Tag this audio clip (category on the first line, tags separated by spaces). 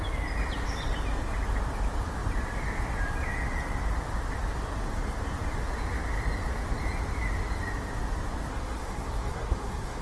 Soundscapes > Nature
meadow soundscape nature alice-holt-forest natural-soundscape raspberry-pi phenological-recording field-recording